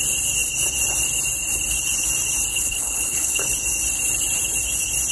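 Field insects chirring with a steady high-pitched tone, over a low wind rumble on the microphone.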